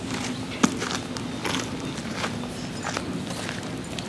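Footsteps on gravel, an uneven series of crunching steps, with one sharper knock a little under a second in.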